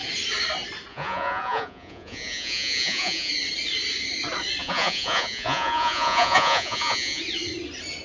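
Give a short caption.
Several white domestic geese honking and chattering, a quick run of short calls from more than one bird.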